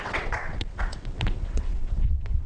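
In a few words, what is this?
audience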